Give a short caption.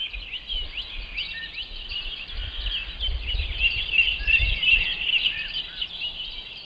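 A sharp click.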